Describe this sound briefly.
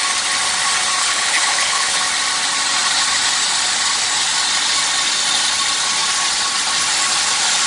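Diamond wire saw running steadily as its cable cuts through a concrete foundation: an even grinding hiss with a steady high hum.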